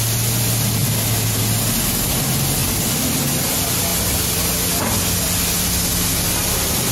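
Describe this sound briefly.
Istobal M'Start rollover car wash running its brush wash over a car: rotating brushes and hissing water spray over a steady motor hum.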